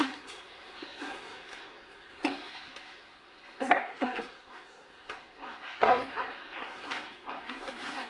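Kitchen knife clinking and scraping against a plate while slits are cut into raw chicken: irregular sharp taps and knocks, several louder ones about 3.5 and 5.5 seconds in.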